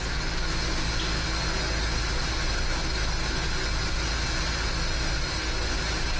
Yesler Way, Seattle, WA, USA - Old Department Store (Underground Tour 1)
Ruins of Dept. Store (south-east corner of space). Sound from water within a five-inch pipe and pump, leading upward into existing business, becomes apparent as tour group leaves. "Bill Speidel's Underground Tour" with tour guide Patti A. Stereo mic (Audio-Technica, AT-822), recorded via Sony MD (MZ-NF810).